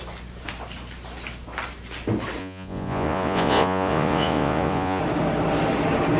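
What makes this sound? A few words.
telephone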